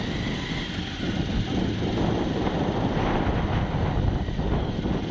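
Motorcycle engine running while riding on a rough road, with wind buffeting the microphone.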